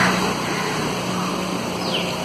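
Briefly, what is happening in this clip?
Birds calling.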